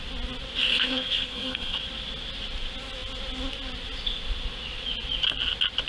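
Honey bees buzzing as they fly around a hive entrance, still agitated after being moved from their nuc; the buzz wavers as bees pass close, over a steady high-pitched insect drone. A few sharp clicks sound near the end.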